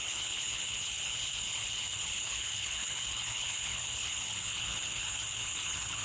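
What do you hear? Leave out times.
Crickets chirring steadily in a dense high chorus at two pitches.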